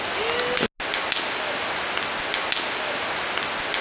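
Wood campfire crackling, with sharp irregular pops over a steady hiss. The sound drops out for an instant just before a second in.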